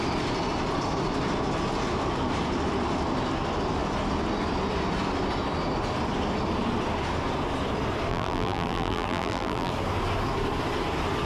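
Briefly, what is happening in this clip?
Mine-train roller coaster train running along its track, heard from a seat on board: a steady rumble and rattle of the cars.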